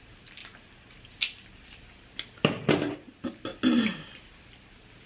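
Scattered sharp clicks and cracks of a crab cracker and fork working on king crab legs, with a short throaty, cough-like vocal sound about three seconds in.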